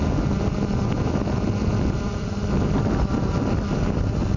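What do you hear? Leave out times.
3DR Solo quadcopter's electric motors and propellers running with a steady buzzing hum, heard from the camera on the drone itself, with wind rushing over the microphone.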